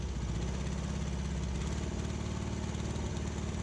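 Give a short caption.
1995 VW Kombi's air-cooled 1.6 flat-four engine idling steadily with an even, fast beat, heard up close at the open rear engine bay. It keeps running while the battery cable is being pulled off, a home test showing that the alternator is working.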